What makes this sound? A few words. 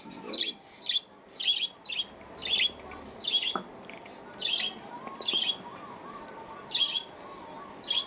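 budgerigar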